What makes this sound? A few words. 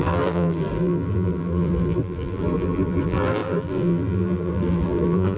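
truck exhaust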